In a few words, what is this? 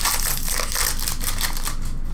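card pack wrapper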